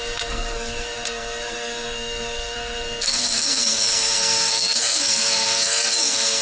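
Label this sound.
power tool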